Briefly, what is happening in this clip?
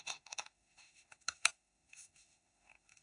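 Small plastic travel watercolour palette handled in the hands: scattered light clicks and rustles of plastic.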